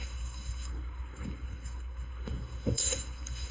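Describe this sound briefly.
Soft, patchy mixing and stirring sounds of a fish chutney being worked together in a bowl.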